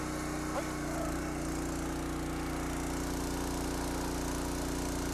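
Engine of a PLOW GLS15PRO engine-driven hydraulic log splitter running steadily while its ram presses against a pressure gauge; the engine note dips briefly and settles again about a second in.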